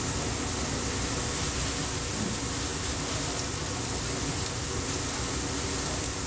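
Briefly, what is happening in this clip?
Burger patties and onions sizzling on a flat-top griddle, a steady hiss over a steady low mechanical drone.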